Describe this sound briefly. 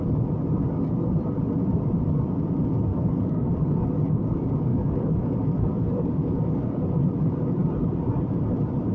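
Steady cabin noise of an Airbus A320-family jet airliner at cruise altitude, heard inside the cabin: an even, unbroken drone of engines and rushing air, with a faint steady hum in it.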